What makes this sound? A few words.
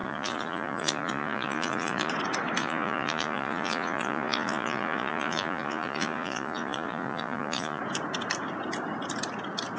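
ambient noise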